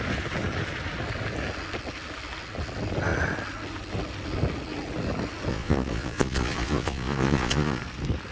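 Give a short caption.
Mountain bike riding a dirt trail: wind rushing over the microphone, with tyre noise and scattered knocks and rattles from the bike over bumps.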